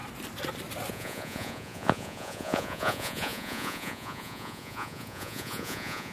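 Two dogs chasing each other on grass: short scattered sounds of their play throughout, with one sharp click about two seconds in.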